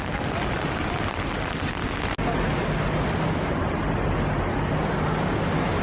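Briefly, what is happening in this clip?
Rainy street ambience with crackling on the microphone.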